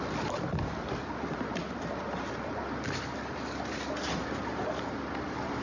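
Cardboard shipping box handled and set down among other boxes, with one dull thump about half a second in, then a few light taps and scuffs of cardboard.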